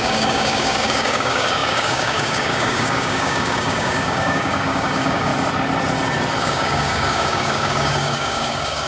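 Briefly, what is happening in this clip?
Bridgeport Series 1 2 HP Vari-Speed milling head running with a steady, loud mechanical racket of rattling and rubbing from inside the head. The owner believes the fault lies in the upper variable-speed pulley and belt drive, not in the spindle bearings or the bull gear.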